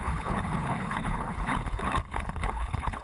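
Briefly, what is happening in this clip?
Water rushing and splashing around a stand-up paddleboard as it rides a wave, heard muffled through a board-mounted action camera's housing.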